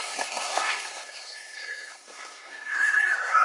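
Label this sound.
dog splashing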